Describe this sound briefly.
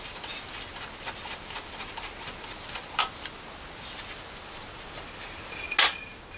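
Light metallic clicks, taps and handling noises from hands working on a motorcycle engine's ignition plate and its wiring.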